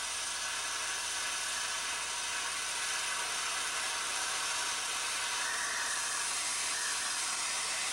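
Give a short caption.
Bernzomatic hand torch flame hissing steadily as it heats a brass clock barrel and ring so the solder will flow for sweat soldering. The hiss grows gradually louder.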